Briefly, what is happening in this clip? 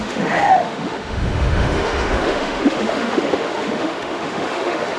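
Shallow, swift mountain river running over a rocky riffle: a steady rush of flowing water.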